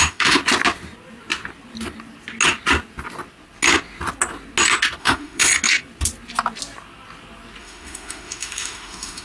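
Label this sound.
metal parts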